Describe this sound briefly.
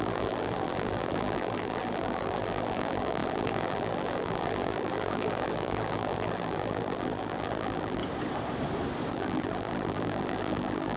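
Narrow-gauge Postojna Cave tourist train running steadily along its rails, heard from aboard an open car: a continuous, even rumble and rattle of wheels and cars on the track.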